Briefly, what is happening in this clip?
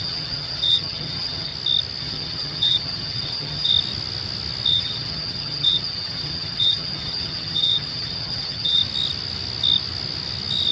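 Crickets singing.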